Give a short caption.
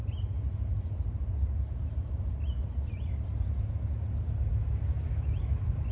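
Small birds chirping repeatedly over a steady low rumble that slowly grows louder: a diesel freight train drawing near.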